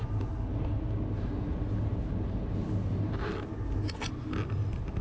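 Steady low rumble of a vehicle, with a couple of sharp clicks a little over three and a half seconds in.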